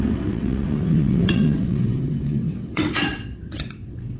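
Utensil clinking against a bowl while carrot is added to the fish-sauce dipping sauce: one light clink about one and a half seconds in, then two loud clinks in quick succession with a brief ring around three seconds in, and a smaller one just after.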